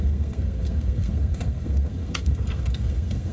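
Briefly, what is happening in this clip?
Wood fire crackling in a fireplace.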